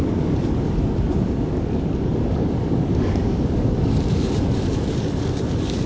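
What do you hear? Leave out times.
Wind buffeting the microphone over the wash of surf.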